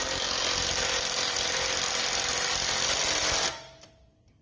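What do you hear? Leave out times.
Makita cordless impact wrench hammering in four bursts.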